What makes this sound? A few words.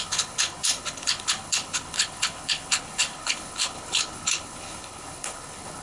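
handle grip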